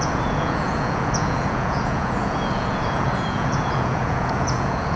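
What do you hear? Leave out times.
Small birds chirping repeatedly in short high notes over a steady low rumble of outdoor ambient noise.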